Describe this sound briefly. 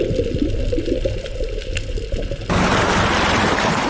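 Frog calling.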